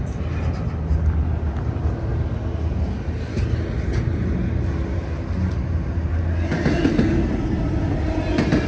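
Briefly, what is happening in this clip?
Train rolling past on the line: a steady low rumble.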